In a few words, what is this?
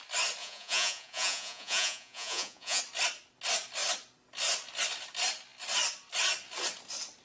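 scraping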